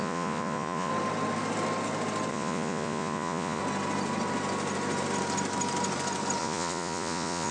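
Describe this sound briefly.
Ford 2N tractor's four-cylinder flathead engine running steadily under load while its PTO-driven 6-foot Rhino brush hog cuts tall grass, with a steady high whine over the engine note.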